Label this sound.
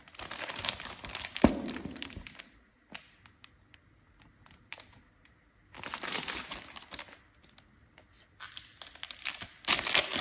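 plastic packaging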